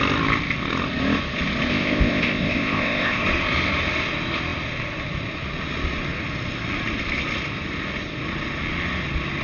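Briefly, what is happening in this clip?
Continuous engine noise mixed with wind on the microphone, swelling and easing in level without a break.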